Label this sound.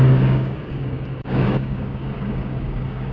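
hum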